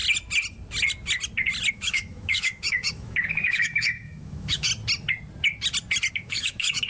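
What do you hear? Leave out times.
Yellow-vented bulbul (trucukan) calls in a continuous, rapid, noisy chatter, a lure recording used to attract trucukan.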